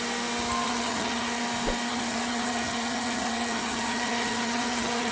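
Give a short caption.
Xiaomi Roborock robot vacuum starting up for a test run after the repair.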